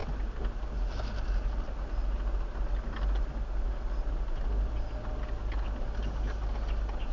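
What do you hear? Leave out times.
Jeep Wrangler on the move: a steady low rumble of engine and road noise.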